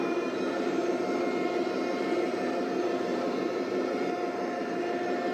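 1/16 Heng Long Leopard 2A6 RC tank running with its turret turning: a steady whirring drone from the model's engine sound together with the whine of the turret's electric motor and gears.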